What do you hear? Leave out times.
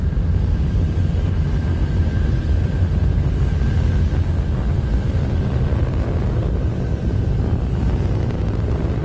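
Terran 1 rocket's nine-engine first stage burning during ascent: a loud, steady, crackling rumble.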